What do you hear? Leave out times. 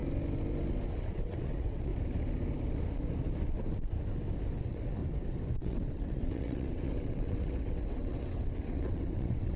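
Ural Tourist sidecar motorcycle's air-cooled flat-twin engine running steadily under way, its pitch rising and falling a little with the throttle, heard from the rider's seat with wind buffeting the microphone.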